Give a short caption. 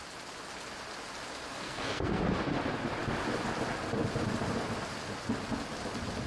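Heavy rain pouring steadily in a thunderstorm, with thunder rumbling in three long rolls.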